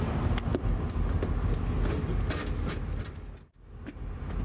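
Low, steady rumble of a sportfishing boat under way at trolling speed, its engines mixed with wind buffeting the microphone, with a few light clicks. The sound cuts out sharply for an instant about three-quarters through.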